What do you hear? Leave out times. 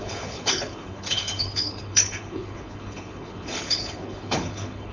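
Clinks and knocks of cups, glasses and dishes handled behind a train's dining-car counter, in a few quick clusters, some ringing briefly, over the steady low rumble of the moving train.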